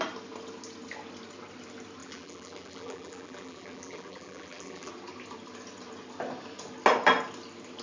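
Hot water tap running steadily into a bathroom sink, with a couple of knocks, the loudest about seven seconds in.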